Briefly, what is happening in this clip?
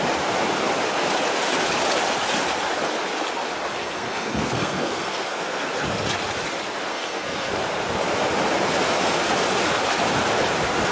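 Sea waves washing and breaking in a steady rushing noise that swells and eases, with wind buffeting the microphone now and then in brief low rumbles.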